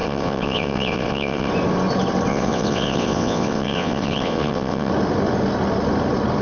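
Isuzu aerial work platform truck's engine running steadily with a low hum while its hydraulic boom raises the work platform. Small birds chirp over it through the first two-thirds.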